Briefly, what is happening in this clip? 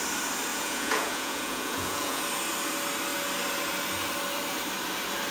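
Xiaomi Mi Robot Vacuum Mop 2S robot vacuum running: a steady whir from its suction fan with a faint steady hum tone through it, and a few light ticks.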